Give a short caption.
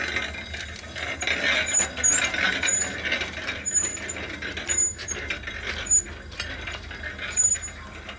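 Hand-worked geared borewell winch clicking and clanking irregularly as its steel wire-rope drum turns, with short high squeaks, while it hauls a stuck submersible pump up the borewell.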